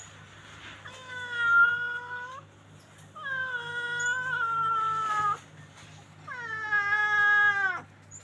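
An animal giving three long, drawn-out calls, each holding a steady pitch for about one and a half to two seconds and dropping at the end.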